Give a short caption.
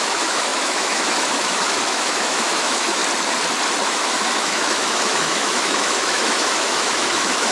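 Shallow, rocky mountain trout creek rushing over stones and riffles in a steady wash of water noise.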